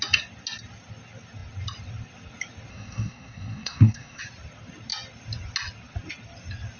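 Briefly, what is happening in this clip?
A spatula stirring sifted flour in a stainless-steel bowl: soft scraping with scattered irregular clicks and taps against the bowl.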